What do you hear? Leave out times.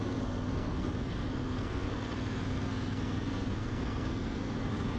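Adventure motorcycle engine running at a steady highway cruise, with wind and road rush.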